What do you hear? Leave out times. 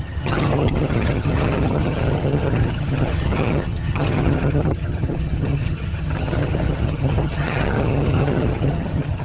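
Wind buffeting the microphone over the rumble of a 2016 YT Capra AL 1 mountain bike's tyres rolling fast along a trail, with scattered clicks and rattles from the bike.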